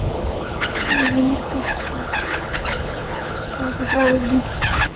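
A flock of wild geese flying high overhead, calling with scattered honks every second or so.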